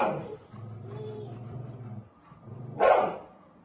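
Golden retriever giving two loud barks about three seconds apart: protective warning barks at a person threatening a child.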